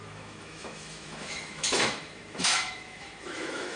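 A man dropping down off a thick-bar pull-up station after a set: two short, sharp sounds about two seconds in, the second louder.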